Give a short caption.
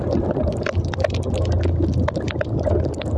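Motorcycle riding over a wet, flooded road: a steady low rumble of engine and wind on the microphone, with scattered small clicks from water and spray.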